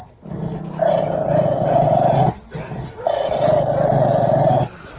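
A month-old Alaskan malamute–husky cross puppy giving drawn-out, growly howls: two long calls of about two seconds each, with a short break between them.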